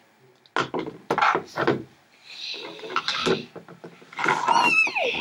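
Plastic model horses knocking and scraping on a wooden floor as they are handled, with a cluster of taps a second or so in. Near the end a brief high voice slides down in pitch.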